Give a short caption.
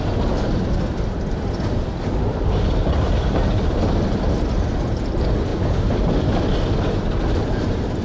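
Long train of coal hopper cars rolling past close by: a steady, loud rumble and clatter of steel wheels on the rails.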